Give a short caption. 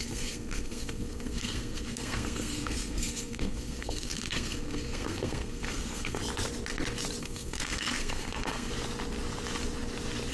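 Blocks of gym chalk crunching and crumbling as they are squeezed by hand and crushed underfoot: a continuous gritty crackle with a few sharper snaps as pieces break.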